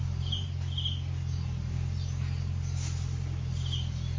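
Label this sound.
insect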